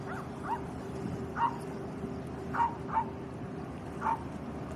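A dog giving about six short, high yips, each one falling in pitch, spaced irregularly over a few seconds. Under them runs the steady low drone of a river barge's engine.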